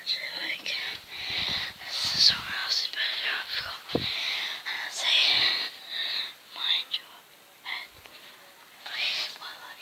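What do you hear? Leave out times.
A boy whispering close to a phone's microphone in short breathy phrases.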